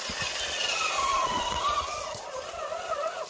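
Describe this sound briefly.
Electric motor and gearbox of a radio-controlled scale crawler truck whining as it crawls over rock, the pitch rising and falling as the throttle is eased on and off.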